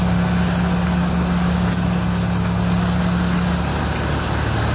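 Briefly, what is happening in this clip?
Fire engines running steadily, a constant engine drone with a low hum, under an even hiss.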